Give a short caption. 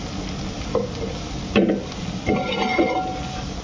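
Chicken pieces frying in oil with ground spices in a large aluminium handi, sizzling steadily, while a steel ladle stirs and scrapes against the pot with repeated metallic clinks, some ringing briefly.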